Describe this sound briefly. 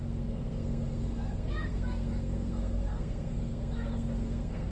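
A steady low hum throughout, with a few faint rustles of book pages being leafed through while a passage is searched for.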